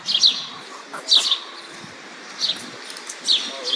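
Small birds chirping: short, high calls, roughly one a second, over a faint steady hiss.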